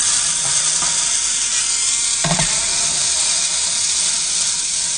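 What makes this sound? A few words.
electric screwdriver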